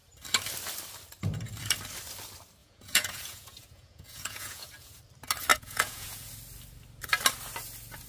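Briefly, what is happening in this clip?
Irregular knocks and clinks of hard objects being handled, like pots, dishes and utensils, over a low steady hum.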